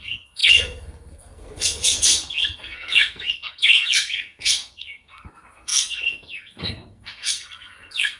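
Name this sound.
budgerigar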